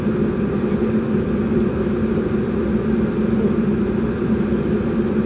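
A 2.5-ton gas package unit running steadily in heating mode, giving a continuous low mechanical hum.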